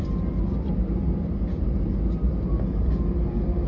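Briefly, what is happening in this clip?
Cabin noise inside an Airbus A320 after landing: the engines give a steady low rumble with no rise or fall.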